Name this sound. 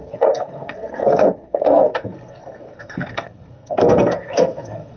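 race car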